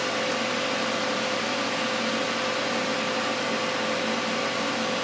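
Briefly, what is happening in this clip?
Steady hum and whoosh of an electric fan running, with a constant tone under an even hiss.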